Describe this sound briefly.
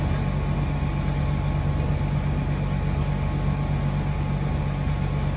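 Steady low hum with a thin higher tone and an even hiss, unchanging throughout; no separate sounds stand out.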